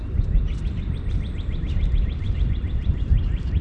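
A small bird's rapid trill, about eight short notes a second, starts about half a second in and lasts about three seconds, over a steady low rumble.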